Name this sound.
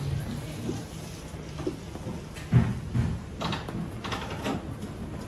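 knocking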